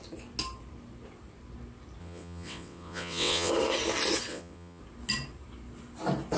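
Close-miked eating sounds of chicken noodle soup: slurps and small clicks in several short bursts, the longest about three and a half seconds in.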